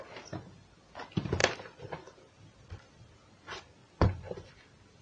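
Objects handled on a table: scattered light knocks and rustles, with two louder thumps about one and a half and four seconds in, the second as a cardboard tissue box is set down.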